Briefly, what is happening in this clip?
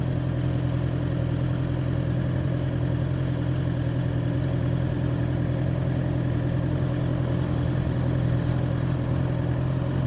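Honda CBR650R's inline-four engine running steadily under the rider, with light wind and road noise.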